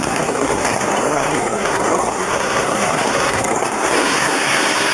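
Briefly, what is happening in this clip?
Steady, loud rush of airflow over the onboard camera of an FPV Raptor model plane in flight.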